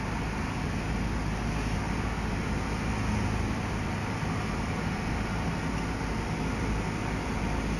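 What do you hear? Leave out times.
Cessna 172P's four-cylinder Lycoming O-320 engine and propeller running steadily in cruise flight, a constant low drone heard from inside the cabin.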